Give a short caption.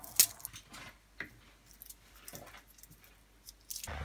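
Garlic being broken into cloves and peeled by hand on a plastic cutting board: the papery skins crackle and rustle.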